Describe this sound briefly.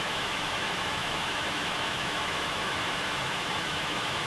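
Steady faint hiss of room tone, unchanging and with no distinct sounds in it.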